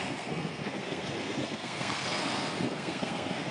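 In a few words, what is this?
waves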